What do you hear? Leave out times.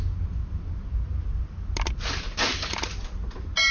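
Handling noises, rustling and scraping in several short spells.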